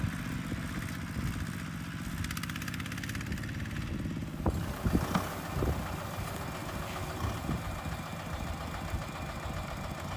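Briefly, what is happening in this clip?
Single-cylinder diesel engine of a Kubota RT140 two-wheel walking tractor running steadily while it hauls a loaded trailer through a muddy field.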